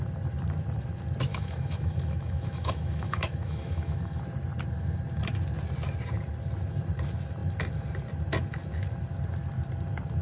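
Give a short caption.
A pan of tomato-based menemen simmering on a gas stove: a steady low rush with scattered small pops and clicks.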